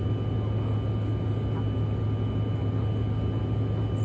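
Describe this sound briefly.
Steady cabin noise inside a jet airliner in flight: a loud, constant low hum with a few steady tones above it.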